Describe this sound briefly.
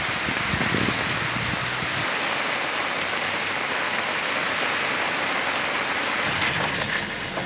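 Muddy floodwater rushing along a street in heavy rain, with cars driving through it and their tyres throwing up water.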